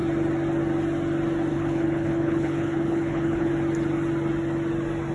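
Steady low hum with a faint hiss, unchanging throughout: background room noise.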